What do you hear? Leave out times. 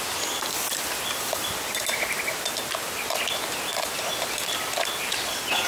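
Chewing and lip-smacking while eating roasted duck meat by hand: scattered short wet clicks. Behind it runs a steady outdoor hiss with occasional bird chirps.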